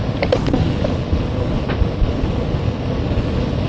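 Steady rumbling background noise with a few faint clicks, one sharper click about half a second in.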